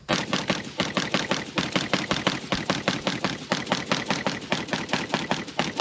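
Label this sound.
rifle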